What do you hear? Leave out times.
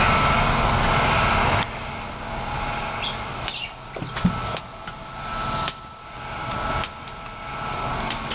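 A metal cover plate being handled and fitted onto a box: scattered clicks, light knocks and short scrapes, with a faint steady equipment hum underneath.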